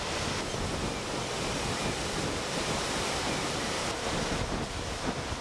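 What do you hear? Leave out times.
River water rushing over rocky falls and rapids, a steady hiss, with wind buffeting the microphone.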